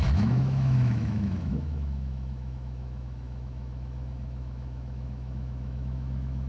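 An engine starts with a quick rev a fraction of a second in, its pitch sweeping up and back down, then settles into a steady idle.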